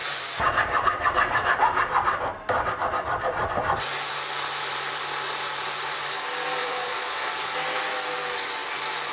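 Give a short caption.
A power-driven abrasive disc sanding and polishing a cast bronze plaque, a steady hissing rub of grit on metal.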